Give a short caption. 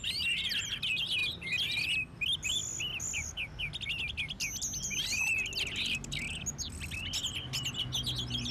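Several orange-headed thrushes singing at once: a loud, unbroken tangle of quick whistled and chattering phrases.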